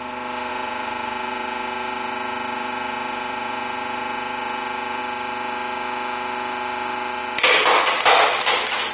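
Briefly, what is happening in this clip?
Hydraulic press pump running with a steady whine as the ram bears down on a paulownia wood board.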